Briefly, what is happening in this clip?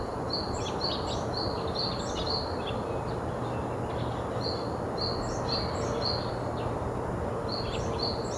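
Japanese tit singing.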